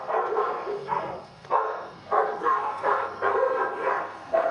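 A dog barking repeatedly, a run of loud barks that start sharply, about one every half second to a second.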